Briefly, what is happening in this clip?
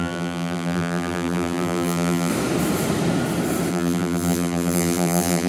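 Metrovalencia 4300-series electric metro train pulling out of an underground station. Its traction motors whine in a rising glide as it accelerates.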